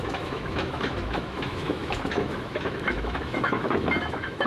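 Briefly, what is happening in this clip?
Steam traction engine driving slowly past at close range: a continuous clatter of many small clicks and knocks from its motion and gearing, mixed with the hiss of steam.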